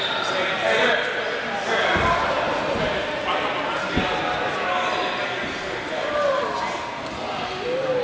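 Basketball bounced twice on a hardwood gym floor, two low thuds a couple of seconds apart, under the chatter of voices echoing in the gym.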